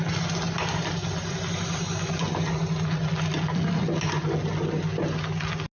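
Instant ramen noodles boiling hard in a pan of water: a steady bubbling hiss with a steady low hum underneath. A few light clicks come from a utensil stirring the noodles.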